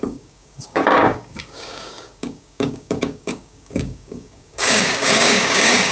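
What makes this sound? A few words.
cordless screwdriver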